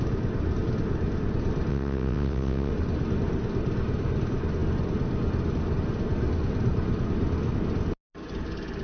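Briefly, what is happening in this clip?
Running noise of an ER2R electric multiple unit heard inside the carriage: a steady, loud rumble of wheels and running gear on the track.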